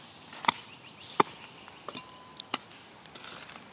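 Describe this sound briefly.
A hoe chopping into dry soil in a corn patch.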